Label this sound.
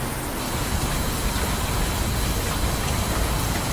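rain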